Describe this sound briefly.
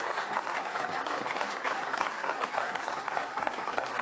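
A crowd applauding: dense, steady clapping from many hands.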